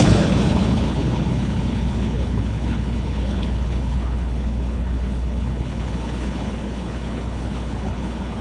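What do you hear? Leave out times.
Airport traffic noise.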